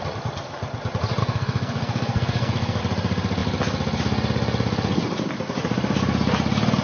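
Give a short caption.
Small Honda motorbike engine running steadily at low revs.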